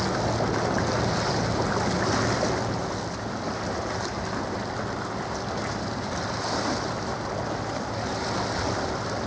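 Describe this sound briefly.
Wind and choppy sea water: a steady rushing wash with wind buffeting the microphone and a faint low steady hum underneath.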